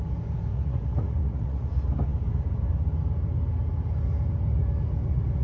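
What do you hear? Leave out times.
Steady low rumble of a moving passenger train, heard from inside the carriage.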